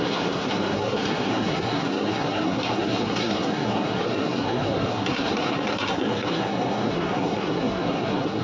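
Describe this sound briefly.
Curry simmering in a covered aluminium pot on the stove: a steady hiss.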